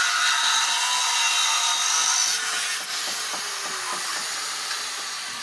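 A corded power tool running steadily against the steel frame, a dense hiss with a thin high whine that stops about two and a half seconds in.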